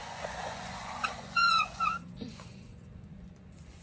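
Pet prairie dog giving two short high-pitched squeaks, a slightly falling one about one and a half seconds in and a briefer one just after, over rustling in the hay.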